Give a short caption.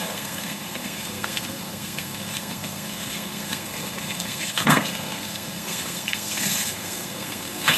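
Golddust Yorkshire terrier puppies scuffling and pawing in a fabric dog bed.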